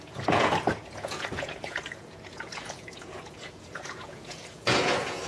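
Kitchen handling sounds as an oven door is opened and a glass baking dish is set into the oven: two short noisy bursts, one just under half a second in and one near the end. Light clinks and water dripping at the sink run underneath.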